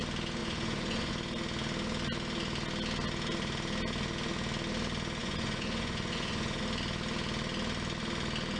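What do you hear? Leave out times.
Ingersoll-Rand T21 air compressor, its pump driven by a 5 HP electric motor, running steadily without a break. It is charging its 60-gallon tank, with the pressure climbing the whole time.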